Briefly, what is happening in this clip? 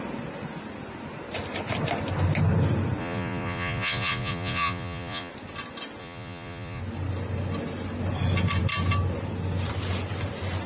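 Metal tools and parts being handled at an open truck rear differential.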